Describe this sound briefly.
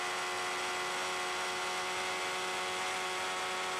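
Sport motorcycle engine running at steady high revs at motorway speed.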